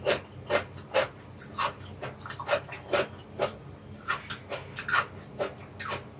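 Close-miked chewing of food: short, wet mouth sounds repeating about twice a second.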